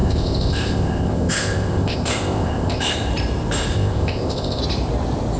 Chipping stone and Woodpecker
The short sharp call of a woodpecker (greater spotted?) sounds well with the stone chipping.
Berlin, Germany, 13 November 2011, ~15:00